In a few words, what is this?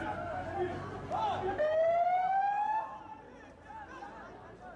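siren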